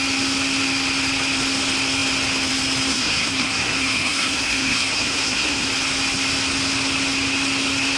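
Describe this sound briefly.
Suzuki Katana motorcycle with a Super Combat aftermarket exhaust, ridden at a steady engine speed: an even engine drone that barely changes pitch, over a constant rushing noise.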